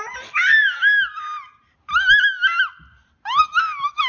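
Baby squealing and laughing in three high-pitched bursts, the first the longest.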